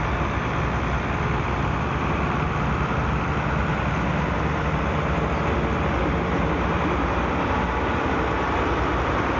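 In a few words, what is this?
tractor engine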